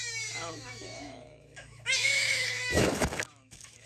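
Baby crying hard in two long, high-pitched wails, the first falling in pitch, with a brief rustling noise near three seconds in.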